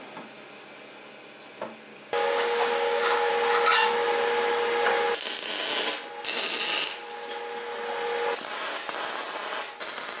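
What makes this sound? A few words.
file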